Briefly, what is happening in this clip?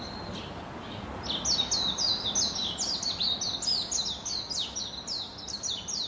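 Small songbird singing.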